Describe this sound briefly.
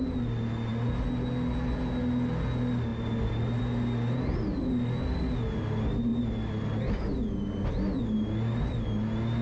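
Supercharged mini jet boat engine running steadily at cruising speed, with a high whine over wind and water noise.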